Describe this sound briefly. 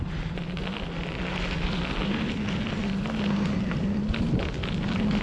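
Bicycle tyres rolling over a dirt and gravel two-track trail, with many small clicks from the grit under the tyres, a low steady hum and wind on the microphone.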